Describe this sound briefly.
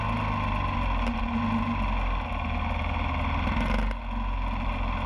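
Kawasaki KLR 650's single-cylinder engine running loud through a GPR aftermarket exhaust with a short dB killer while riding at city speed. The engine note rises and falls, with a few brief dips along the way.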